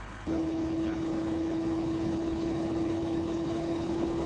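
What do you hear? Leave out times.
Street and traffic noise with a low rumble.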